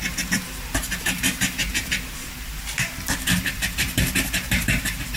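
A blue plastic disc scratcher scraping the silver coating off a lottery scratch card in many quick, short strokes. Faint, with a few louder scrapes about three and a half and four and a half seconds in.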